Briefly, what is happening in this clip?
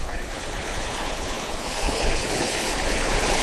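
Ocean surf breaking and washing up a sandy beach, swelling and easing as each wave comes in, with wind buffeting the microphone in a deep rumble.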